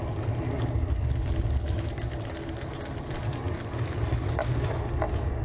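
Wind buffeting an action camera's microphone: a steady low rumble, with a few brief high chirps near the end.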